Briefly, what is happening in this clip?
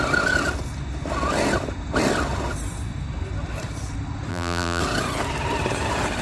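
Electric drive motor and gearbox of an Absima Sherpa RC crawler pickup whining in bursts as it is throttled up a dirt-and-gravel slope. The pitch rises and falls with each push.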